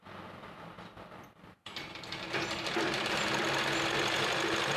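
A domestic sewing machine starts up about two seconds in and runs steadily, stitching a seam through the fabric.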